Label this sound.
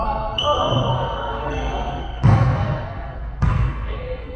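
badminton rally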